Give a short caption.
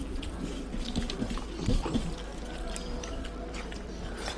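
Wet, sticky squelching of fingers mixing and scooping soupy rice mash on steel plates, mixed with chewing and lip smacks.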